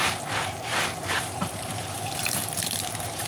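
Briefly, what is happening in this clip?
Soapy sponges, a green smiley-face scrub sponge and round yellow sponges, squeezed in gloved hands over a bucket of sudsy water.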